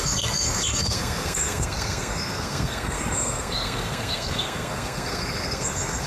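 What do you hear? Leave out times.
A small burrowing rodent scrabbling in loose soil.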